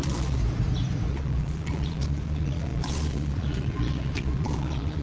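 Tennis ball struck by rackets in a rally: two sharp pops, about a quarter second in and about three seconds in, with fainter knocks between, over a steady low rumble.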